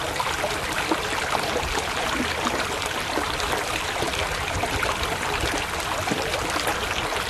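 Steady rushing of flowing water from a nearby stream or channel.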